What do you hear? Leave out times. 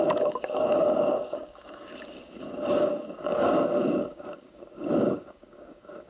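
Muffled water and handling noise picked up by a camera held underwater.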